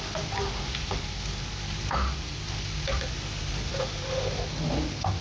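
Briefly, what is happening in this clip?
Sliced onions frying in hot oil in a non-stick frying pan, sizzling steadily. A spatula scrapes and knocks against the pan now and then as the browned onions are pushed aside and lifted out of the oil.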